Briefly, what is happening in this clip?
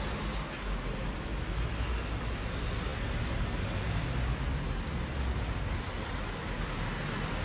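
Street traffic: cars passing one after another, each swelling and fading, over a steady low rumble.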